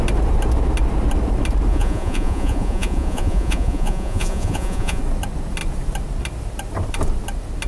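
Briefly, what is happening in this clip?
Car cabin road and engine rumble while driving.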